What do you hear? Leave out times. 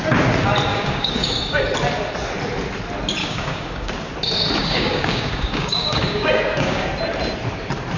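Futsal balls being kicked and bouncing on a wooden gym floor, with repeated short thuds echoing in a large hall, over the chatter and calls of players.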